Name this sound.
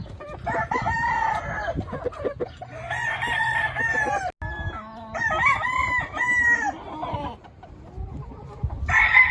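rooster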